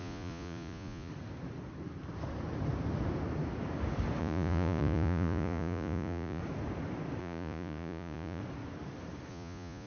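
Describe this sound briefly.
Small waves washing onto the shore, with wind buffeting the microphone.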